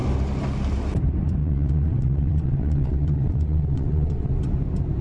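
Steady low rumble of a car's engine and road noise heard from inside the cabin. About a second in, a windy hiss stops suddenly, and a light regular ticking about three times a second follows.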